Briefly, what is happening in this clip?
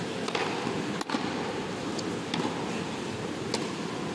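Tennis ball struck by racquets in a rally.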